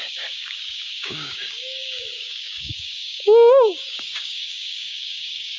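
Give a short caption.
Steady high drone of insects in vegetation.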